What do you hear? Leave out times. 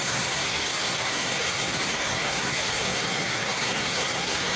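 Band sawmill running, its blade cutting lengthwise through a trembesi (rain tree) timber: a loud, steady mix of machine hum and blade hiss.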